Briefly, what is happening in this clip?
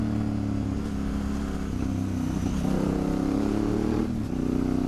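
Honda Africa Twin CRF1000L's parallel-twin engine through an aftermarket Remus exhaust, ridden on the road: the pitch climbs under throttle and drops sharply at each gear change several times, with easing off and gliding down in between.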